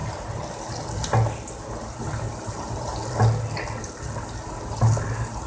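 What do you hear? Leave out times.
Sugar syrup bubbling at the boil in a stainless steel saucepan while a wooden spatula stirs it, with a few knocks of the spatula against the pan.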